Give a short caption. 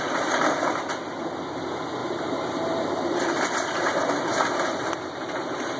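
Caterpillar hydraulic excavator's diesel engine running under load as its bucket presses into a house wall, with wood and debris crunching and a few sharp cracks and knocks.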